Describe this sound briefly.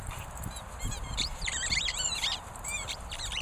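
Dogs playing on a lawn: irregular low thuds and scuffles from paws and bodies.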